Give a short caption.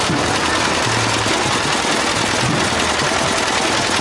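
An engine running steadily and close by, with a fast, even pulsing and a low hum that wavers in pitch.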